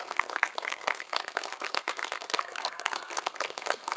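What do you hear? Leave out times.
Audience applauding.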